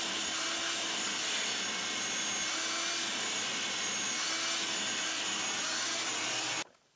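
Vacuum cleaner running steadily while its hose nozzle is worked over a car's floor carpet. The noise cuts off suddenly near the end.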